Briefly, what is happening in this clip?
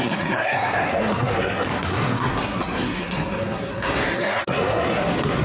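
Basketball being dribbled on a gym floor, repeated bounces, with indistinct players' voices in the background.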